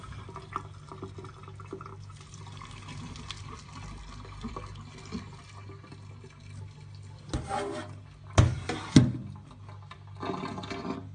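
Water running and splashing into a stainless-steel kitchen sink as boiled water is drained off a saucepan of pigtail and the tap runs, over a steady low hum. A few sharp clanks of the steel pot against the sink come late on, the two loudest close together.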